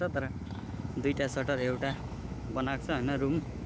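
A man talking over the steady low hum of a vehicle engine running underneath.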